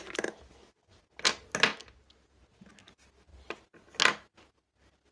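Plastic felt-tip markers clicking and clattering against each other and the tabletop as they are set down and arranged by hand: a few short, irregular knocks.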